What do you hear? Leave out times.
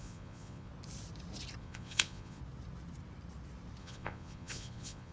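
Magic: The Gathering cards being handled on a table: soft scattered rustles and slides of card stock.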